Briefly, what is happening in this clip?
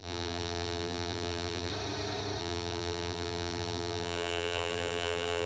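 Drill press running as a twist drill cuts into a solid brass disc, a steady grinding of metal being cut.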